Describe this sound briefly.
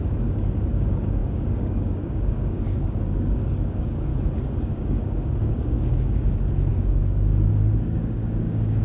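A car driving, heard from inside the cabin: a steady low rumble of engine and road noise.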